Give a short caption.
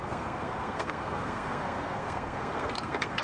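Socket wrench on an extension turning a bolt inside a car door.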